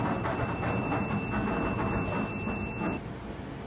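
Driving-range automatic ball tee-up machine rattling as it feeds and raises the next ball onto the tee, a clatter of about three strokes a second lasting some three seconds. A faint steady high whine stops about three seconds in.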